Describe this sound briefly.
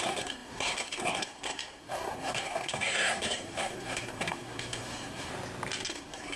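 A hard plastic baby toy being banged and rattled on a plastic high chair tray: a busy run of sharp knocks and clatters.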